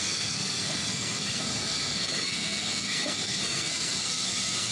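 Steady high-pitched drone of an insect chorus, crickets or cicadas calling together without a break.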